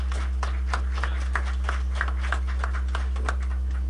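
Light, scattered applause from an audience: separate hand claps, a few a second, over a steady low hum.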